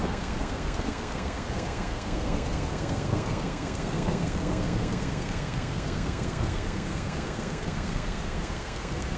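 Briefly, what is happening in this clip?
Steady rain falling on surfaces.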